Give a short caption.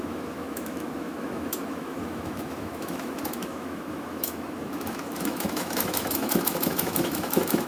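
Black domestic sewing machine stitching.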